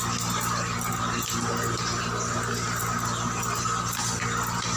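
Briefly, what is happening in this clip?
Light, scattered clicks and taps as dough is turned by hand and rolled out with a metal rolling pin on a floured wooden board, over a steady background hum.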